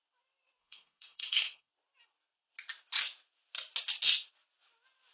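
A tabby cat tussling with a strip of sticky tape: a run of about nine short, sharp, crackly sounds in quick clusters, the loudest near the end.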